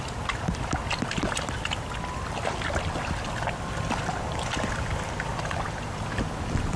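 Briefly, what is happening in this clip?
Hands sloshing and squelching through shallow muddy water, with many scattered small splashes and wet slaps.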